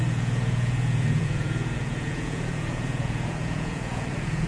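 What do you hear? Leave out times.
City street traffic.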